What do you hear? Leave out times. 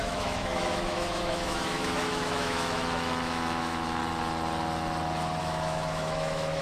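Single-engine Cessna's piston engine and propeller droning as the plane passes overhead, the pitch sinking slowly as it goes by.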